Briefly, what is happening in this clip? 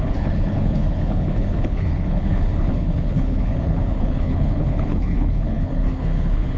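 Small motor-scooter engine running steadily at cruising speed, with road and wind noise from the moving vehicle.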